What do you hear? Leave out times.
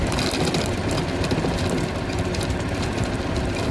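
Golf cart driving along a dirt road: its motor drones steadily, with tyre and body noise and a few louder bumps and rattles along the way.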